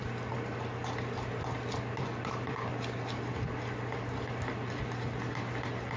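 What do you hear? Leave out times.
Plastic spoon stirring a thick glue and baking soda slime mixture in a plastic bowl: scattered light clicks and taps of the spoon against the bowl.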